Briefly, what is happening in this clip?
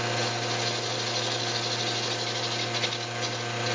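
Belt-driven wood lathe running at its slowest speed, about 875 RPM, with a log blank turning on it.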